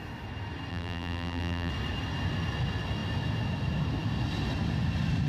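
Jet engines of an easyJet Airbus A319 running, with a steady high whine over a low rumble, growing gradually louder.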